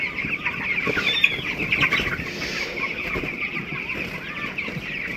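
A large flock of 20-day-old broiler chickens peeping and cheeping together in a dense, steady chorus of high calls.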